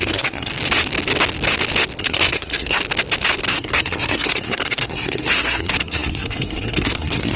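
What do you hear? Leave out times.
Heavy wind buffeting on the camera's microphone, loud and fluttering without a break, from riding a bicycle fast downhill.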